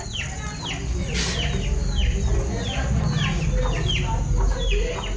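A bird calling over and over in short chirps, each sliding down in pitch, about two a second, over a low rumble.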